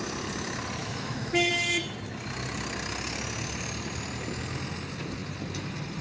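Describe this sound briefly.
MAN diesel railcar pulling away down the line.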